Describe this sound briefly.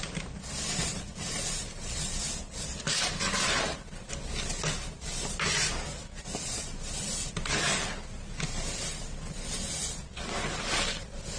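Hands squeezing and crumbling clumps of baking soda powder in a plastic tub.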